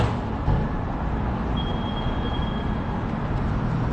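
Low, steady motor-vehicle rumble, with a short sharp hiss right at the start, a thump just under a second in, and a thin high whine for about a second in the middle.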